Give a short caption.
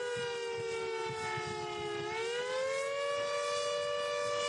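Warning siren wailing for a tornado warning.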